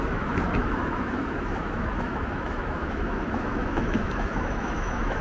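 Steady city street ambience: a low hum of distant traffic, with a few faint ticks and a thin high whine that comes in about three and a half seconds in.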